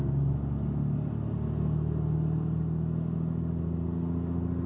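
A Scania truck's diesel engine with an open exhaust pipe, running steadily under throttle and heard from inside the cab. The low drone's pitch rises slightly in the first two seconds, then holds.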